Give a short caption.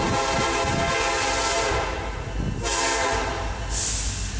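Grade-crossing warning bell ringing steadily.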